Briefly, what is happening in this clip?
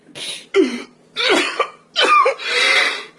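A man sobbing in a string of short, gasping vocal bursts, some breaking into wavering wails.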